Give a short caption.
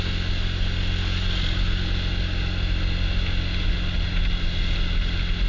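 Honda Dio scooter's engine running under way, with wind and road noise. The engine note shifts several times as the speed changes.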